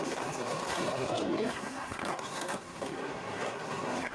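Skateboard wheels rolling on concrete, with a few sharp clacks of the board in the first three seconds.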